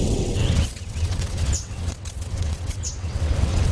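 Hummingbird wings whirring in a low flutter, with two short high chirps about two and three seconds in.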